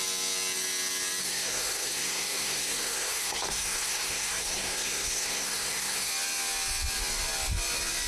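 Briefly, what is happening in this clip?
Angle grinder with a cut-off disc cutting into a stainless steel table top, giving a steady motor whine over a grinding hiss.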